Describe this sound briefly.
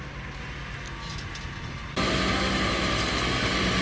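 Fendt 728 Vario tractor's diesel engine running steadily under load while ploughing.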